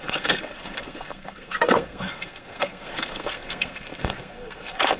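Split firewood pieces knocking together as they are handled and stacked on a woodpile: a few separate sharp wooden clacks, a louder pair about two seconds in and the loudest near the end.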